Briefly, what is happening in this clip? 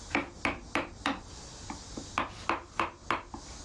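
Mallet lightly tapping a wide, shallow Swiss-made #5 carving gouge as it cuts away the background of a carved wooden panel.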